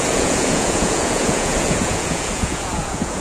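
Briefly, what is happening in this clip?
Small waves breaking and washing over a pebble shore in a steady surf, with wind buffeting the microphone.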